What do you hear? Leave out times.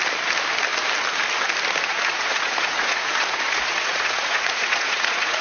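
Large audience applauding steadily: dense, continuous clapping with no breaks.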